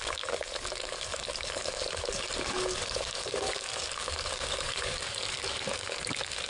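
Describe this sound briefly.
New potato chunks deep-frying in hot mustard oil in a karahi: a steady, dense sizzle full of fine crackles.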